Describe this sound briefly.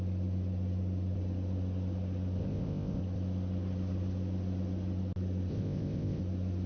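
Tour boat's engines droning at a steady low pitch under the rush of the churning wake.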